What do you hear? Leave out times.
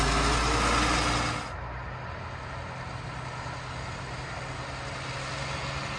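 Diesel engine of a Stewart & Stevenson M1079 LMTV military truck running as the truck drives.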